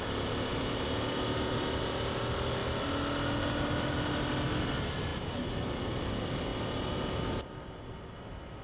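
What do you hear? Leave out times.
A car engine running hard on a race track, its note rising in pitch several times as it accelerates, under heavy wind and road noise.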